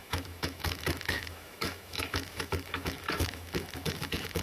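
Runny liquid slime being squished and stretched by hand, giving an irregular run of sharp wet clicks and crackling pops, several a second.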